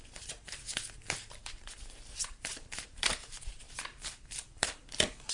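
A tarot deck being shuffled and handled by hand: a quick, irregular run of soft card clicks and flicks, with a card laid onto the tabletop near the end.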